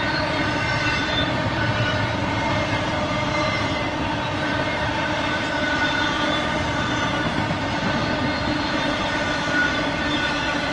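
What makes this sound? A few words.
freight train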